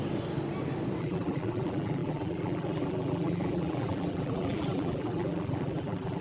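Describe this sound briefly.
Steady city street traffic: a continuous hum of motor scooter and car engines and tyre noise, with no sharp events.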